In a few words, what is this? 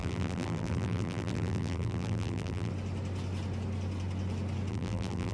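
tractor engine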